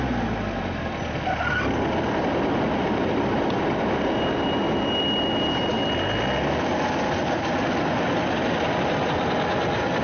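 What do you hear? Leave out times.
Yanmar AW82 rice combine harvester running while it cuts and threshes rice, a steady loud machine noise.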